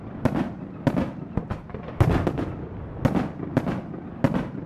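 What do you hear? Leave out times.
Daytime fireworks.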